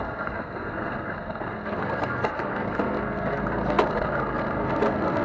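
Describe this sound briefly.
Off-road buggy engine running under load, heard on board, its note rising and falling as it is driven along rough tracks. Scattered sharp knocks and rattles run through it.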